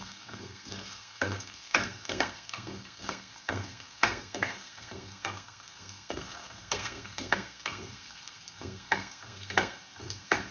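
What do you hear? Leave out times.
Ginger, green chillies and curry leaves frying in sesame oil in a stainless steel kadai, sizzling lightly while a metal spoon stirs them, clinking and scraping against the steel.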